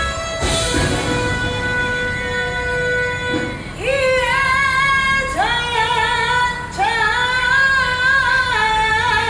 Taipei, Taiwan - Traditional theatrical performances
Wanhua District, 貴陽街二段212號, 3 December 2012, 19:37